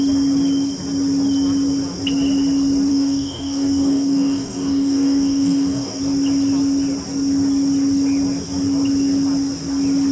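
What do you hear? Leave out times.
Crickets chirring steadily.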